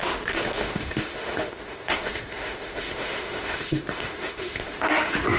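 Ribbed flexible plastic duct being twisted and worked by hand, giving scattered clicks and crinkles from the flexing plastic ribs, with a quick run of clicks near the end.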